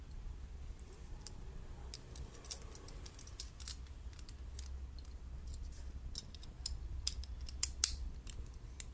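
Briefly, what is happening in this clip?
Small plastic clicks and snaps of a Beyblade Burst top being taken apart and fitted back together by hand, being switched to high mode. The clicks come irregularly over a low steady hum.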